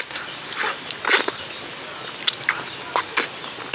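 Close-miked wet mouth sounds of a man eating soft durian flesh: irregular lip smacks and sucking clicks, about half a dozen in a few seconds, the loudest about one and a half seconds in.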